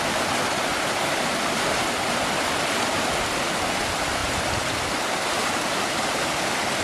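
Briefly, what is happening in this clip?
Waterfall's rushing water, a loud steady hiss that doesn't let up.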